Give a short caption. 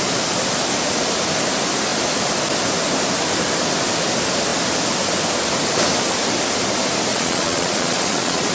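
Flooded river after heavy rain, brown white water rushing over boulders and down a waterfall: a steady, even rush of water.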